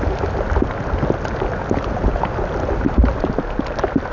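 Light rain: scattered raindrops plinking irregularly on a pond's surface, with a soft low thump about three seconds in.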